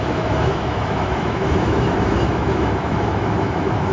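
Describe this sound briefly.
Osaka Metro 66 series train running, with the whine of its Toshiba IGBT traction inverter and motors, several steady tones that glide slowly, over the rumble of wheels on rail.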